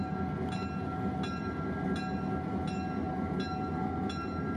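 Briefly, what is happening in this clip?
EMD diesel locomotive working at low speed.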